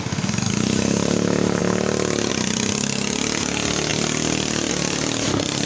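Small single-cylinder longtail (ketinting) racing-boat engine running hard on the water, picking up and growing louder about half a second in, then holding steady.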